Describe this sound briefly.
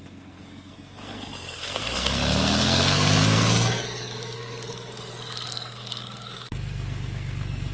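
John Deere tractor engine pulling a row cultivator through corn.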